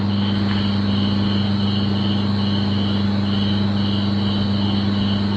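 Rhythmic high-pitched chirping, like an insect, pulsing evenly about three times a second, over a steady low hum.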